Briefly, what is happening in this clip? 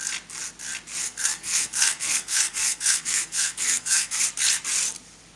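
A cast aluminium piece of a Mini cylinder head plate is rubbed back and forth on abrasive cloth laid on a flat table, to true its face flat.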